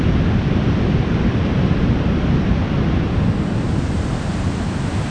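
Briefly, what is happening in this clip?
Creek water rushing over rocks and small rapids, a steady hiss.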